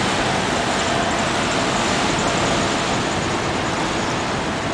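Wind blowing, a steady rushing noise without breaks.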